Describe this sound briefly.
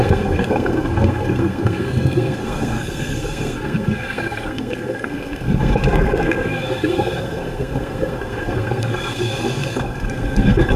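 Underwater ambience through a camera housing.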